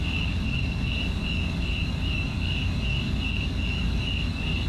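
A cricket chirping in a steady rhythm, about two to three high chirps a second, over a low background hum.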